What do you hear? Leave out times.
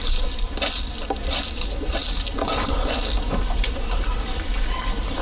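Close-up eating sounds of a man eating pork ribs and rice by hand: chewing and lip smacking, heard as an irregular run of small clicks and ticks.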